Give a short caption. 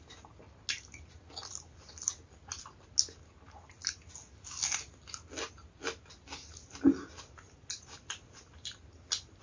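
Close-miked chewing of a mouthful of rice, dal and fried vegetables, with irregular wet mouth clicks and crunches, a few louder crunches among them.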